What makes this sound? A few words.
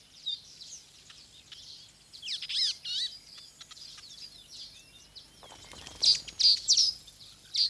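bird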